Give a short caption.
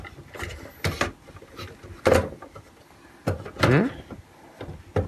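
Plastic speaker housing of a Victor Clavia RC-G15MD boombox being pressed and fitted onto the body by hand: irregular clicks, knocks and scrapes of plastic on plastic.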